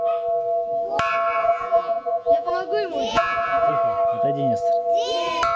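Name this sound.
bell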